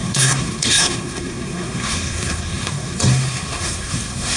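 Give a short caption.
A metal spoon stirring pork belly adobo in a metal wok.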